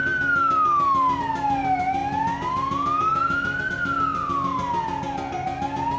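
Emergency vehicle siren in a slow wail, its pitch rising and falling smoothly about once every three and a half seconds, over a steady low hum.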